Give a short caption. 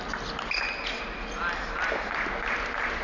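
Table tennis ball clicking sharply off the table and the players' rubber-faced paddles in quick exchanges.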